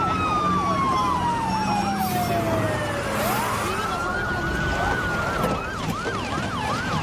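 Two emergency-vehicle sirens sounding together. One is on a fast yelp, sweeping up and down about three times a second. The other wails, falling slowly for about four seconds and then rising again.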